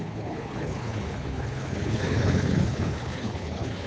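Street traffic. A passing vehicle's engine and tyre noise swells to a peak a couple of seconds in, then fades.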